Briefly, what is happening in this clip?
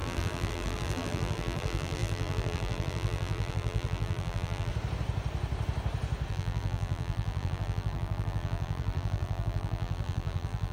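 A long freight train of tank wagons rolling past.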